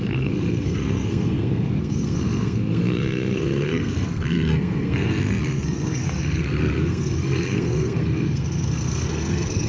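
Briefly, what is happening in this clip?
KTM 50 SX mini motocross bike's small two-stroke engine revving as it rides the track, its pitch rising and falling again and again with the throttle.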